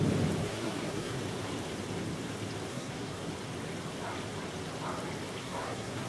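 Steady rain falling during a thunderstorm, with a low rumble of thunder that dies away about half a second in.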